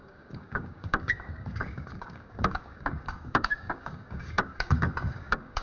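Table tennis rally: the ball knocking back and forth off the bats and the table in a quick, irregular run of sharp clicks that starts about half a second in and keeps going through the rally.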